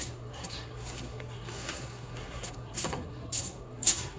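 Fingers picking a cinnamon stick and star anise out of dry rice toasting in a nonstick frying pan: a light rustle of grains with a few sharp clicks, over a steady low hum.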